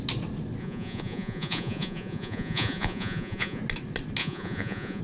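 Short metallic clicks and clinks of farrier's tools on a horseshoe and its nails as the nails are pulled out of the shoe, irregularly spaced, with two louder clicks about four seconds in.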